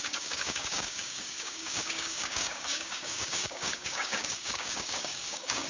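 Loud, continuous hiss of a pressurised cleaning jet blasting old grime off a workshop part, wavering in strength.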